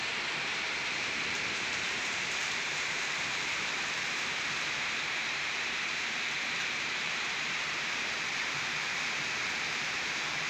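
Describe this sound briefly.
Stone-crushing plant running: a steady, loud mechanical din from the crushers, conveyors and falling aggregate, with no distinct beats or pauses.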